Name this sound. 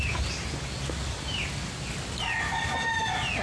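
rooster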